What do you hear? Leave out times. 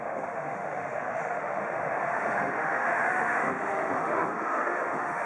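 Southern Railway S15 class steam locomotive No. 825 working a passenger train, heard from afar as a continuous rushing of exhaust and running train.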